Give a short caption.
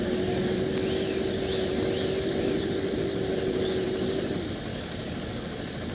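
A crowd of motorcycles idling together, a steady low rumble with occasional revs.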